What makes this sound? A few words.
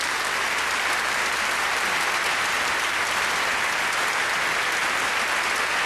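audience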